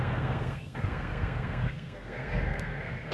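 Steady low rumble of a camper van's engine, with a rushing noise over it, heard from inside the cab. It dips briefly twice.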